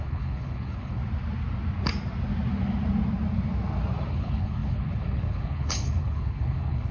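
Two sharp, crisp clicks of a golf club striking a ball off a range mat, about four seconds apart, the first the louder, each with a brief ring. A steady low rumble of wind on the microphone runs underneath.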